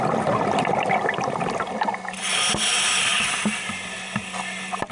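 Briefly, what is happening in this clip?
Scuba diver breathing through a regulator underwater: long bubbling exhalations, with short hissing inhalations in between. A steady low hum runs underneath.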